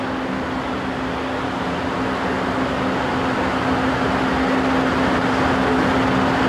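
Steady mechanical whooshing noise with a constant low hum, growing slightly louder.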